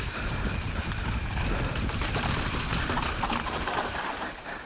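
Santa Cruz Hightower mountain bike ridden down a dirt trail: wind rumbling on the microphone over tyre noise and a steady patter of rattles from the bike. The rumble eases a little near the end.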